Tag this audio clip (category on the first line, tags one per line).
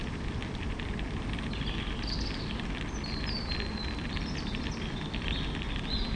Soundscapes > Nature
alice-holt-forest
nature
phenological-recording
raspberry-pi
sound-installation
weather-data